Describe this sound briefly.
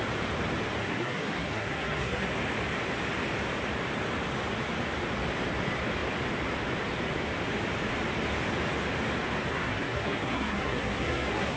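Steady rushing wash of surf breaking along the beach, heard from high above so that the waves blend into one even noise.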